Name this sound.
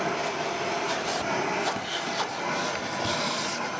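vacuum cleaner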